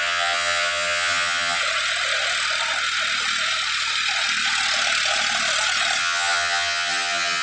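Eicher tractor's diesel engine running steadily under load as it drives a rotavator through wet paddy mud.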